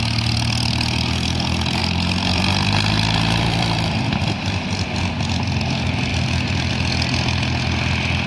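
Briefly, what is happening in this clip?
P-51D Mustang's Packard Merlin V-12 engine running at taxi power as the fighter rolls past, a steady low drone.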